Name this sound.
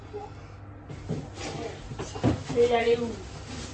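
kitchen knocks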